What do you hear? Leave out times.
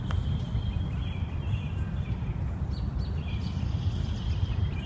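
A puppy galloping and scrambling about on grass, its paws thudding in an uneven rhythm, over a steady low rumble on the microphone.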